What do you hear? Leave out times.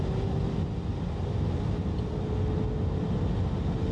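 Airbus A319 cabin noise over the wing in descent: a steady loud rush of airflow and engine drone.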